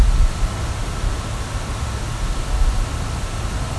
Soundscapes > Nature
Great horn owl, barn owl and hot tub 09/22/2021
Great horn owl, barn owl and hot tub sound
hot-tub-hum, barn-owl, great-horn-own